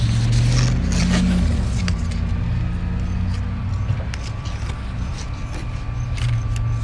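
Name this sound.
motor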